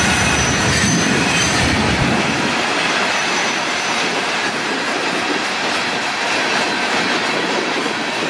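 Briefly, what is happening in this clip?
Freight cars, mostly covered hoppers, rolling past on the rails.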